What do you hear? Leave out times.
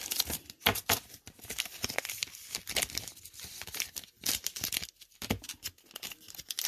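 Plastic card sleeves and a hard plastic card holder being handled: irregular crinkling and rustling with small clicks and taps.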